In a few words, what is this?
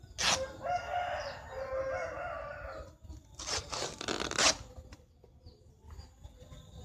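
rooster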